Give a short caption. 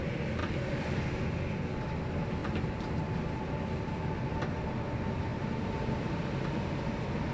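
Steady cabin noise of an intercity bus driving at speed on a wet road: a low engine and tyre rumble.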